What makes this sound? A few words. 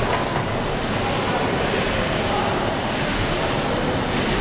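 steam engine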